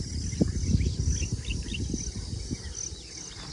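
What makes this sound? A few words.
campfire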